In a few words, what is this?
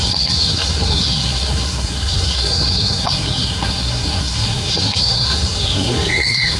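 animal call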